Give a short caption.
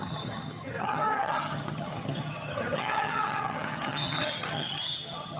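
Indoor volleyball rally in a large hall.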